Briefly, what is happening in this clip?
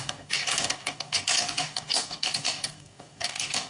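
Bursts of rapid metallic clicking and clinking from hand tools working on a stainless-steel Grundfos SQF submersible pump held in a vise.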